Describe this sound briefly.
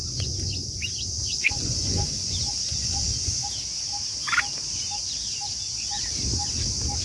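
Red-whiskered bulbul chirps at the nest.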